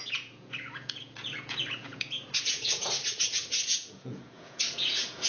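Budgerigar chirping in quick short calls, thickening into fast chattering runs about halfway through and again near the end, with a brief flutter of its wings.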